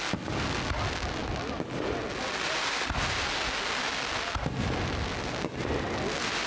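Fireworks display: aerial shells going off in a string of sharp bangs, about one a second with one quick pair near the middle, over a continuous hiss.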